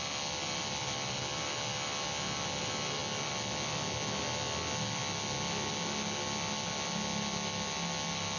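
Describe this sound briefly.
Motorised pesticide sprayer pump running steadily.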